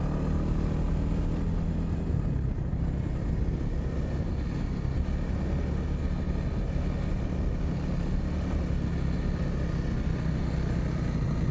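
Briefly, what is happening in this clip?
Dirt bike engine running under a rider.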